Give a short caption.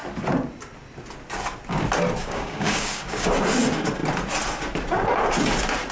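Cardboard packaging being handled: the outer box slid off and the carton flaps pushed open.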